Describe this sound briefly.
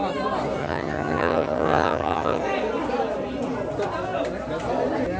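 Several voices talking over one another in a cluster of people, indistinct overlapping speech.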